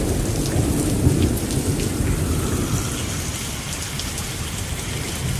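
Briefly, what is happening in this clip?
Heavy rain pouring steadily, with water running off a roof edge.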